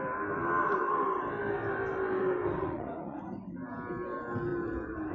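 Young water buffalo calling with two long moos, the first about three and a half seconds long, the second shorter and starting about three and a half seconds in.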